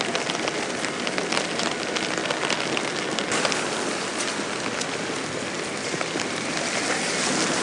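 Steady rain falling, with a dense scatter of small, sharp drop hits over an even hiss.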